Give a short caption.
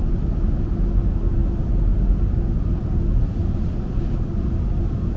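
A car driving at a steady pace: a low, even rumble of road and engine noise, with a faint steady hum.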